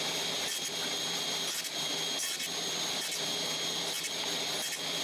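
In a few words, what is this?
woodworking machine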